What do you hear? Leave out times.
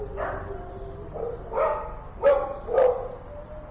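Several kennel dogs barking and yipping, irregular and overlapping.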